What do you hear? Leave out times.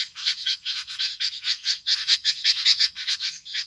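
A dense, steady chorus of rapid clicking calls from small animals.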